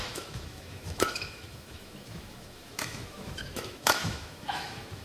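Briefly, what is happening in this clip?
Badminton rally.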